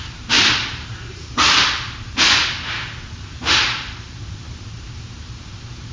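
Four short swishes, roughly a second apart, each starting sharply and dying away within a fraction of a second.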